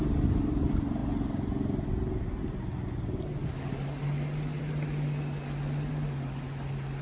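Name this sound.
engine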